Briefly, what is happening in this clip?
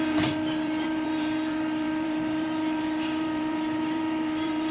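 Hydraulic rubber moulding press running.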